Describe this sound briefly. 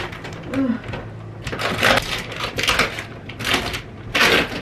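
A window air-conditioner unit being worked loose and pulled out of its window frame: a series of short plastic rattles, scrapes and clunks.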